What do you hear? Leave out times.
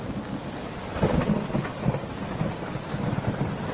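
Thunderstorm: steady rain with several rolls of thunder.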